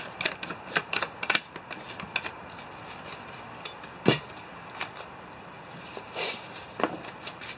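Quick run of small clicks and taps as a plastic canteen and metal cooking gear are handled, followed by a sharp knock a little before the middle, a brief scraping rustle, and one more knock near the end.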